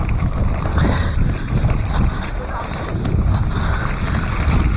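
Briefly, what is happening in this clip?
Mountain bike riding fast down a gravel track: tyres rumbling over loose gravel and wind buffeting the camera microphone, with a few sharp knocks and rattles from the bike over bumps.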